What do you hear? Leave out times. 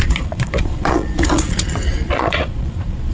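Scattered small clicks, taps and rustles of a two-stroke dirt bike's carburetor and its rubber fuel and vent hoses being handled and worked onto the engine's intake boot.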